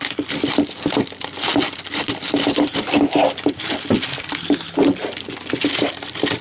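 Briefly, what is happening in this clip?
Cardboard box being handled and opened, with irregular tearing, scraping and rustling.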